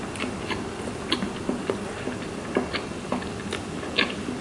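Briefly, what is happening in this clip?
Close-up chewing of a mouthful of burrito.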